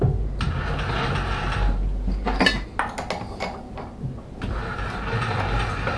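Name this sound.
machine motor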